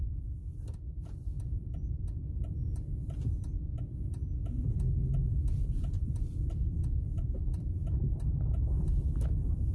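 Pickup truck driving, heard from inside the cab: a steady low road and engine rumble that gets louder about halfway through, with many scattered short clicks and ticks over it.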